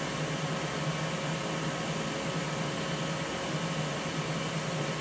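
Steady hum and whir of a Ninja Foodi Smart Grill XL's fan running as the countertop grill heats up, with a constant low drone and a faint higher tone.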